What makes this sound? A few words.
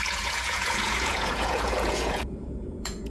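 pouring liquid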